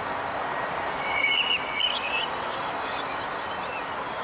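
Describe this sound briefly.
A steady high, fast-pulsing trill like a cricket chorus.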